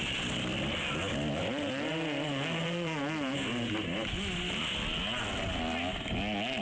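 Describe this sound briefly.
Motocross bikes racing past, several engines revving hard and overlapping, their pitch rising and falling as riders work the throttle.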